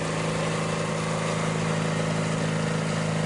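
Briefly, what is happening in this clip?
Sears Roper GT18 garden tractor's 18 hp Briggs & Stratton horizontal twin running steadily, driving a 42-inch shaft-driven snowblower that is throwing snow.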